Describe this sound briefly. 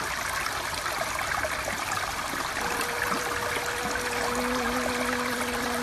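Steady rushing sound of running water, like a small stream.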